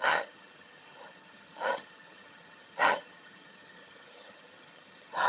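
Three short, sharp breaths, a second or so apart, from a person in a sneezing fit, between sneezes. A louder breath comes near the end.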